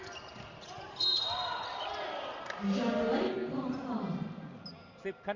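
Arena basketball game sound: a steady hubbub from the crowd in the stands, louder shouting voices in the middle, and a basketball bouncing on the hardwood court. A short, sharp high-pitched squeal comes about a second in.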